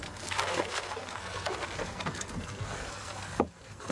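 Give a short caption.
Water splashing and sloshing around a small boat as scuba divers climb aboard, with wind noise and irregular knocks of gear against the boat.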